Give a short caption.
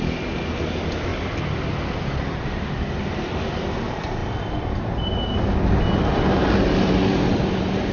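City street traffic.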